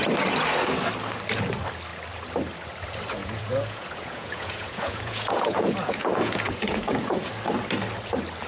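Scattered clicks and knocks with some splashing from a rowing shell and its sculling oars shifting in the oarlocks and water as the rower settles in at the shore, with a dense run of them about five and a half seconds in.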